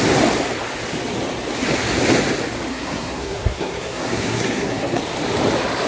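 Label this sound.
waves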